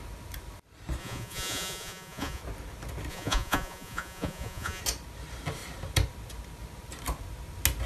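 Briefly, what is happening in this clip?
Scattered light clicks and taps of fingers handling and pressing a thin wooden strip against the plywood stern of a model ship.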